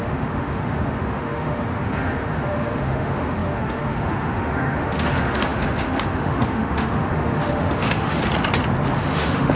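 Steady low outdoor background rumble, with scattered light clicks and taps in the second half.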